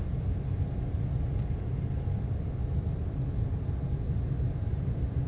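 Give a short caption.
Steady low roar inside the cabin of an Embraer 190 airliner over the wing, from its GE CF34-10E turbofan engines and the rushing air, just after takeoff. Faint steady hums from the engines slowly swell and fade.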